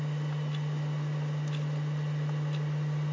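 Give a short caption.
A 750-watt power inverter humming steadily as it powers an electric skillet, one even low tone.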